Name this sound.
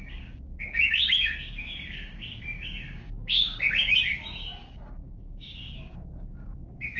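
bulbul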